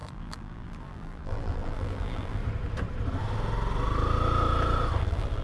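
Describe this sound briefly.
Yamaha FZ-S V2's 149 cc single-cylinder engine idling.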